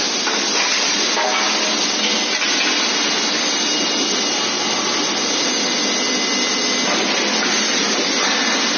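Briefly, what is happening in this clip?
Steady, loud din of a forging press and ring rolling machine running.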